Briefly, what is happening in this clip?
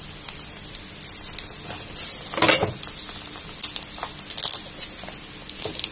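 Light crinkling, rustling and small scattered clicks from hands handling a laptop display panel and its thin metal brackets.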